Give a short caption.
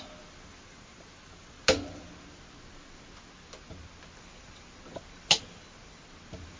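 A handful of sharp clicks and knocks over a quiet room.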